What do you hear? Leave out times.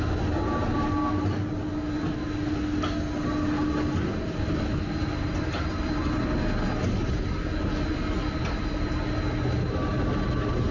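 Industrial plastic shredder with a 37 kW motor running under load while it chews up polypropylene raffia (woven bags and jumbo bags): a steady heavy rumble with a constant hum, and a few brief clicks.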